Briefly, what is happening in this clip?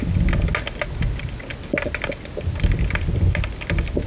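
Scattered knocks and clicks over patches of low rumbling, like gear or the camera being jostled on a boat.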